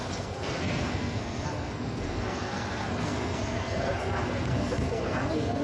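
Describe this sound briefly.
Steady low rumble from a steam-locomotive exhibit's simulated train sound, with people's voices over it.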